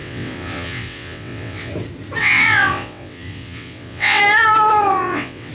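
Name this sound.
cat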